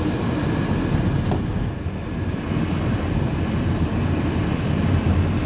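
Car driving on an unpaved dirt road, heard from inside the cabin: a steady rumble of engine and tyres, with one light knock about one and a half seconds in. It cuts off just before the end.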